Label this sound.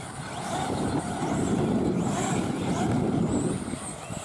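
RC car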